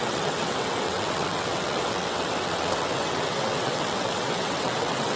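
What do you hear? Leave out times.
Floodwater rushing steadily across flooded fields, a constant, even rush of water.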